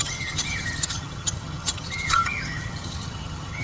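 A small hand hoe chopping and scraping into soft garden soil, a few faint knocks and scrapes. A bird's short gliding chirp repeats several times over a low steady rumble.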